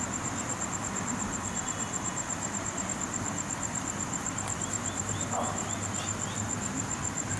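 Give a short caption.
Outdoor night ambience: steady traffic rumble.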